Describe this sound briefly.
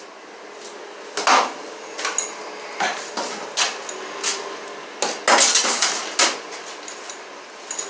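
Hammer driving a cable staple into wooden pole-barn framing.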